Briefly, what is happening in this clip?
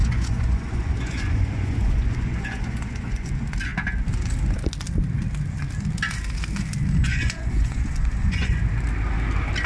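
Chopped pork sizzling on a flat street-taco griddle, with a metal spatula scraping and tapping as it turns the meat. A low steady rumble runs underneath.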